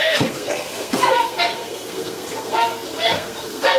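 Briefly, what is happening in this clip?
Clinks and knocks of containers and glassware at a bench sink, with water splashing, while liquid chemicals are measured out in a graduated cylinder. Voices talk throughout underneath.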